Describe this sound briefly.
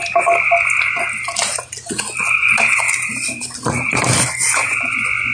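Raccoons crunching and chewing dry cereal and cookies.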